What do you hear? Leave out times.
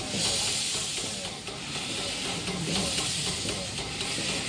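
Small narrow-gauge steam locomotive pulling away, heard from its footplate: regular exhaust chuffs that quicken as it gathers speed, over a steady hiss of steam.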